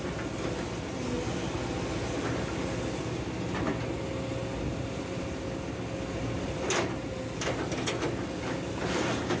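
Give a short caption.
Kobelco SK200-8 hydraulic excavator running, its diesel engine going steadily under a constant tone while the arm and bucket are worked. Repeated sharp metallic clicks and clanks sound throughout.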